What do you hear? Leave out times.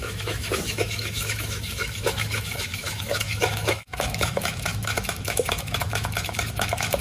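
A wire balloon whisk beating eggs and sugar in a mixing bowl, with fast steady clicks and scrapes of the wires against the bowl through the liquid, as the mix is beaten until the sugar dissolves.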